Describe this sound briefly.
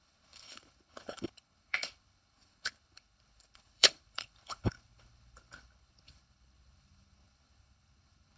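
Glossy slime being pulled up, stretched and folded by hand, giving irregular sharp sticky pops and crackles with quiet gaps between them.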